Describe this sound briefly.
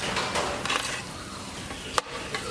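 Metal spatula stirring and scraping fried rice across an iron griddle plate, with a few sharp clicks as it strikes the metal.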